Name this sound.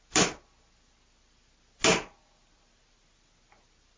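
hammer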